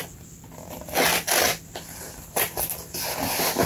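Packing tape on a cardboard shipping box being slit and ripped open, several short ripping strokes, then a softer rustle of the cardboard flaps over the last second.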